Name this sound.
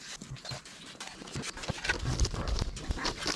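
knocks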